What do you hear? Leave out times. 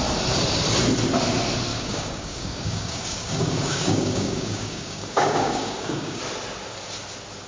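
Sheets of paper being handled and shuffled on a wooden table.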